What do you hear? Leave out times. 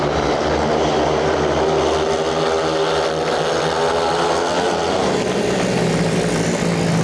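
Speedway motorcycles racing: 500 cc single-cylinder methanol-burning engines running hard, their pitch sweeping down and up again over and over as the riders lap the track.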